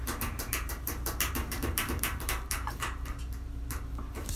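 Typing on a phone's on-screen keyboard: a quick, uneven run of light taps and clicks, several a second, over a faint low hum.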